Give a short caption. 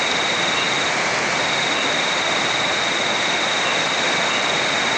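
Heavy rain, a steady dense hiss of downpour.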